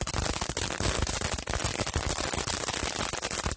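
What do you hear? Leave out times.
Diwali firecrackers and spark fountains set off by a burning matchstick chain: dense rapid crackling and popping alternating with spells of rushing hiss from the fountains spraying sparks.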